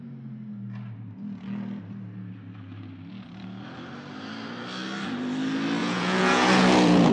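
Mercedes SLS AMG GT3 race car's naturally aspirated V8 on track, its pitch stepping up and down through gear changes, then accelerating and passing close. It is loudest about seven seconds in, and its pitch drops as it goes by.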